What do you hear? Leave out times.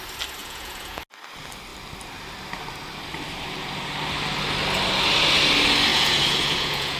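A city bus driving past.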